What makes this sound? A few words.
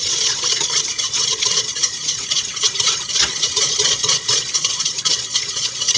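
whisk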